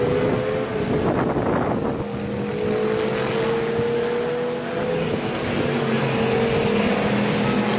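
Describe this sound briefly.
A continuous procession of racing cars passing, their engine notes overlapping and climbing again and again in pitch as each car accelerates out of the corner and pulls through the gears.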